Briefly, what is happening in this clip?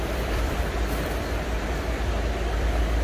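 Steady outdoor rushing noise with a deep low rumble underneath, level throughout, with no distinct motor whine or knocks standing out.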